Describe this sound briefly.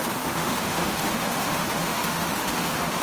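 Heavy rain pouring down, a steady hiss of the downpour on the street, cars and ground.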